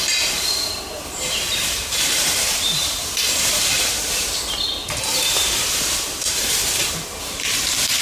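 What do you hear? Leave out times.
Outdoor forest sound: a steady hiss with brief high bird-like chirps.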